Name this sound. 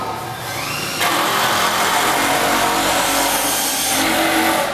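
machine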